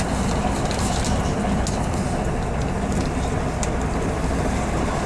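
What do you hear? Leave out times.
Cabin noise inside a moving MAZ-105 articulated city bus: a steady low engine and road drone with faint scattered rattles and clicks.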